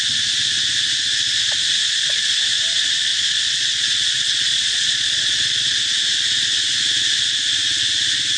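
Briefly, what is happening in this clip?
A steady, high-pitched insect chorus: an unbroken shrill drone that holds the same level throughout.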